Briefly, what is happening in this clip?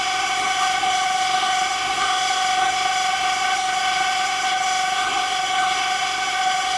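Surface grinder running with a steady high whine while its wheel cylindrically grinds the diameter of an edge finder turning in a Harig Grind-All fixture.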